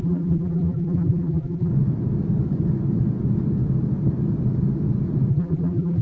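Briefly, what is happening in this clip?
Jet airliner cabin noise heard at a window seat over the wing in flight: a steady low rumble of the engines and rushing air.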